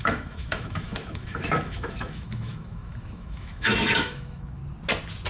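Steel tube being set and clamped in a bench vise: scattered metal clicks and knocks, with a short scrape about four seconds in and another just after five seconds.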